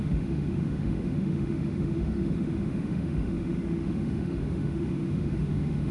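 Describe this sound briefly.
Boeing 737-800's CFM56-7B jet engines running with a steady hum.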